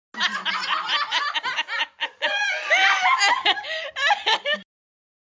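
Laughter, with a short break about one and a half seconds in, cut off suddenly near the end.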